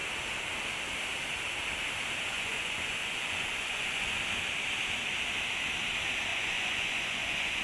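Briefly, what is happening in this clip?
A tall waterfall crashing down a rock face into a pool: a steady, unbroken rush of falling water.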